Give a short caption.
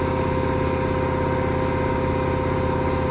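Air compressor of the SNCF BB 15027R electric locomotive running with a steady pitched hum.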